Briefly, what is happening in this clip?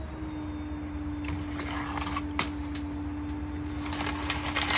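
Gaskin-bodied rear-loader garbage truck running at the curb, its engine and hydraulics giving a low rumble and a steady hum.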